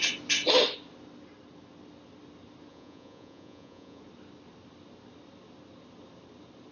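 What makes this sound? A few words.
handling noise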